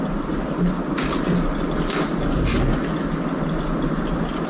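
Sipping a carbonated energy drink through a plastic straw from a can: faint liquid slurping, with a few small clicks spread through it.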